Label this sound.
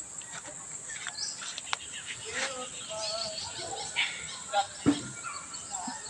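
rooster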